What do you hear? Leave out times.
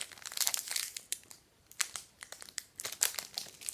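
Wrapper of a trading card pack being torn open by hand.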